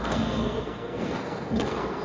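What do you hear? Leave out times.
Squash ball being hit with racquets and striking the court walls.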